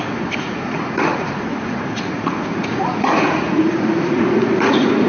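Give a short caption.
Tennis balls struck by rackets in a baseline rally on a hard court.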